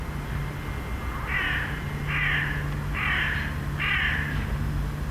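A crow cawing four times in an even series of harsh calls, over a faint steady low hum.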